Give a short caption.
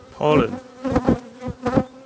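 Honey bees buzzing steadily around an open hive, a low even hum.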